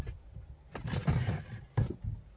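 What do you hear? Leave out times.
Split white pine firewood being stacked by hand: irregular wooden knocks and clacks as pieces are set down and strike the pile, with a few heavier thuds.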